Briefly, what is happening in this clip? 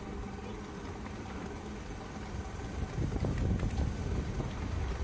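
Miniature railway train running, heard from an open carriage.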